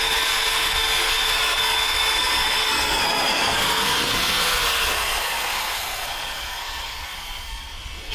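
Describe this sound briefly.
Corded electric drill boring holes through wooden planks.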